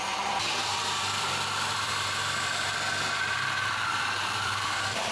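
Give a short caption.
Handheld electric polisher running steadily as it is worked along the edge of a stainless-steel channel letter, a motor hum with a wavering higher whine.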